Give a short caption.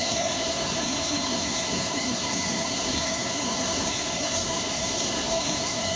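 CNC lathe machining under coolant: a steady spindle and drive whine of several tones over the hiss of the coolant spray.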